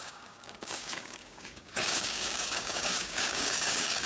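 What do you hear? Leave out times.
Aerosol carburetor and choke cleaner sprayed onto an EGR valve gasket to clean off carbon.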